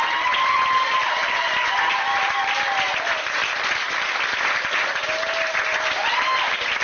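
Audience applauding steadily, dense clapping with a few voices heard over it.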